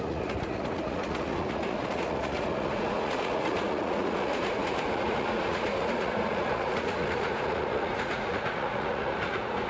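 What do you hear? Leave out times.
Locomotive-hauled passenger train passing by, its wheels clicking over the rail joints.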